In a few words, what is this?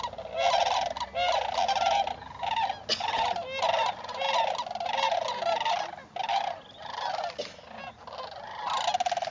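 sandhill crane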